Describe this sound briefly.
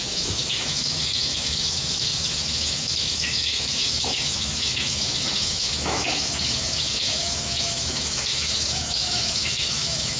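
Cooking oil heating in a steel wok on a gas burner, hissing steadily with faint scattered crackles. A few short clunks of containers being handled are heard.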